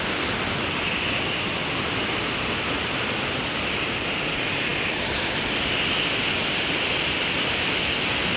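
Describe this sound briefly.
Steady rushing of river water running over the rapids below, an even hiss with no break.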